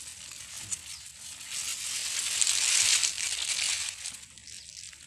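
Dry grass stalks and leaf litter rustling and crackling as hands work in them, loudest between about one and a half and three and a half seconds in, then fading.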